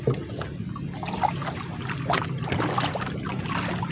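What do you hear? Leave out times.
Water trickling and lapping softly against an outrigger canoe's hull, with scattered small drips and splashes.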